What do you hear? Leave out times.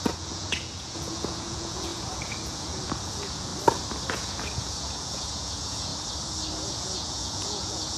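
Tennis rally on a hard court: a handful of sharp racquet hits and ball bounces.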